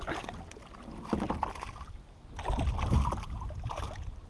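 A paddle stroking through water beside a small paddled boat, with sloshing in three uneven bouts, the loudest past the middle.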